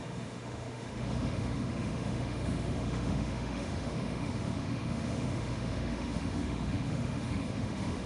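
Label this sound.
background noise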